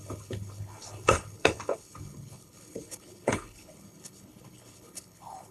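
Spoon knocking and scraping against a pressure cooker while stirring onions and chilli powder frying in oil, over a faint sizzle. There are several sharp knocks, the loudest about a second in and again near three and a half seconds in.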